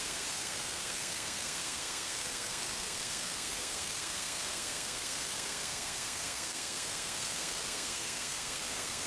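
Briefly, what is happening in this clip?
Steady, unchanging static hiss with no other sound: the noise of a VHS tape's audio track.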